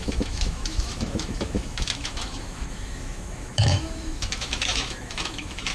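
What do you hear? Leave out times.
Aluminium foil crinkling and rustling under hands, with scattered clicks and taps on a plastic cutting board and one sharp knock late on.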